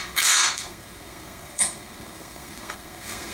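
Slide of a stainless semi-automatic pistol being racked by hand: two sharp metallic clacks about half a second apart, the slide pulled back and then snapping forward. A single lighter click follows about one and a half seconds in.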